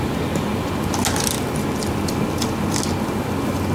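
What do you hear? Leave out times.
Barred parakeet picking and nibbling with its beak at a cork perch: scattered small clicks and taps.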